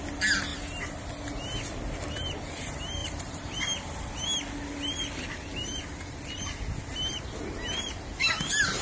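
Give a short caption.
Mute swan cygnets peeping.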